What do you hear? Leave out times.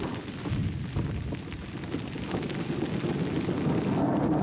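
Steady rain falling, with low rolling thunder rumbling underneath.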